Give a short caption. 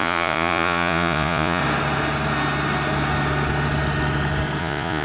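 Rice combine harvester running steadily, its engine giving a constant low hum over the rattle of the machinery.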